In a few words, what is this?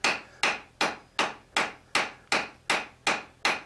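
hammer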